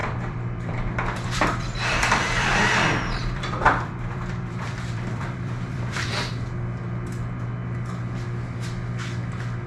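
Cordless drill driving a self-tapping screw into an aluminium garage door panel: a grinding burst of about a second and a half, then a sharp clack, with a few light knocks after. A steady low hum runs underneath.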